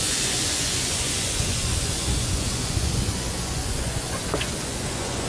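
Steady rushing noise over a low rumble. It is brightest and hissiest just after the start and slowly eases.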